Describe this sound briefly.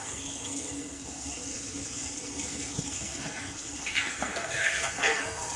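Milk boiling in a steam-jacketed mawa kettle as it is reduced to khoya, a steady rushing, bubbling hiss.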